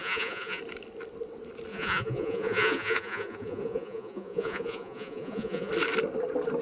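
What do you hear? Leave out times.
Underwater scuba-dive sound heard through a camera housing.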